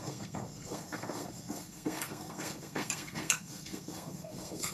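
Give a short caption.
A duster rubbing across a whiteboard in many short, irregular strokes as the written board is wiped clean.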